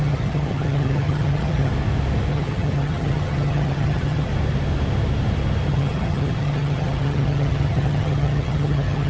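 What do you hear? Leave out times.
Steady helicopter cabin noise in flight: a constant low rotor drone with a faint steady high whine above it.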